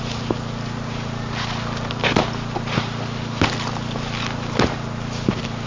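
Footsteps on loose dug soil and twigs: a handful of separate sharp snaps and crunches about a second apart, over a steady low hum.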